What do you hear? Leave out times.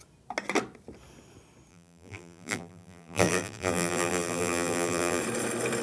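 Electric blade coffee grinder used as an herb grinder.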